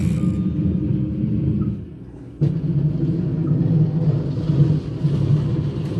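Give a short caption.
Skid steer loader clearing snow, its engine running steadily.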